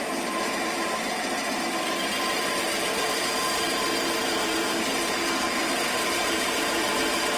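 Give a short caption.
Small bench-mounted bandsaw switched on, coming up to speed at once and running steadily with a constant motor hum, its blade cutting birch plywood as the tooth gaps of a wooden clock gear are cut by hand-feeding.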